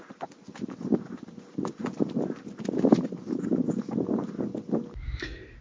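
Footsteps walking over dirt ground: an uneven run of short scuffs and clicks.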